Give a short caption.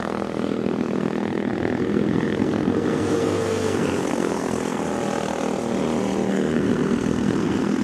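Racing go-kart engines running hard on a dirt oval. Their pitch repeatedly falls and climbs again as the karts lap the track.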